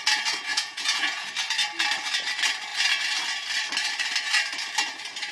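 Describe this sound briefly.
Ox-drawn cart rattling and clattering continuously as it is pulled along, with a steady ringing underneath.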